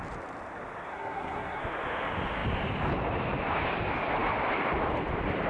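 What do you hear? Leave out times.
Jet noise from a formation of BAE Hawk T1 trainers, each with a single Adour turbofan, flying past.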